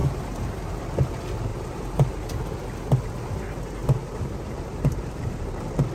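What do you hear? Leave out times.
Heavy rain falling on a car heard from inside the cabin, a steady hiss.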